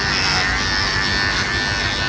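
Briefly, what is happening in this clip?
Electric pet grooming clippers running steadily, with a couple of faint knocks.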